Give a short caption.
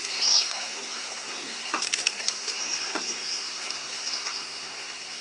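A wooden spatula stirs chicken pieces in watery gravy in a nonstick pan, with light scrapes and clicks over a faint sizzling hiss.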